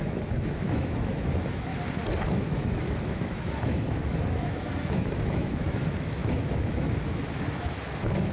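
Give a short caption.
Aerial firework shells bursting in a dense, continuous barrage of booms and sharp cracks.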